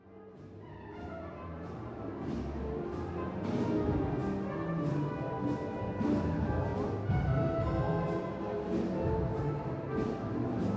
Vilnius, Shinkarenko jazz band
Shinkarenko jazz band at the international Vilnius Art11 fair opening